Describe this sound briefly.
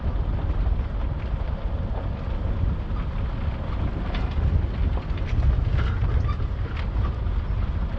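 Isuzu D-Max turbo-diesel ute driving along a rough dirt track, its engine running under continuous road noise with scattered knocks and rattles over the bumps.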